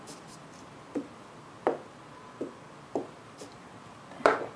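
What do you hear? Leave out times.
Light, separate taps and knocks as a glue stick is handled and pressed against paper on a wooden tabletop: about seven short knocks spread unevenly.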